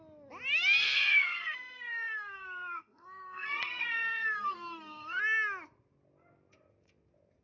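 Domestic cat yowling at another cat in a face-off, a drawn-out threat yowl. There are two long, wavering yowls, each rising sharply and then sliding down in pitch, and the second ends with a brief upturn.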